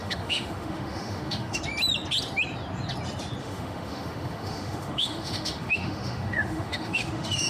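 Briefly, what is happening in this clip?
Asian glossy starlings giving short, sharp, high chirps in scattered clusters, over a steady low background noise.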